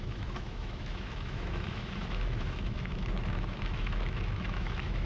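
Wind buffeting the microphone of a bike-mounted action camera while riding: a steady low rumbling rush. It cuts off abruptly near the end.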